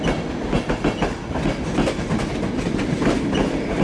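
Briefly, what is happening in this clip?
Locomotive-hauled passenger train passing close by: the coach wheels clatter over rail joints in a steady run of clicks.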